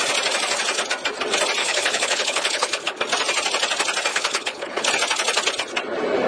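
Power hammer forging a red-hot steel bar, its ram striking in rapid, even blows. The sound cuts off suddenly near the end.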